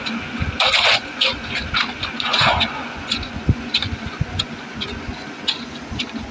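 Footsteps and gear clicks of armed soldiers creeping over rock: a scatter of soft ticks, with a few louder scuffs about a half and two seconds in.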